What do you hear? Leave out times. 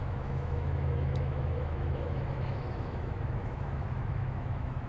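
A steady low engine-like hum in the background.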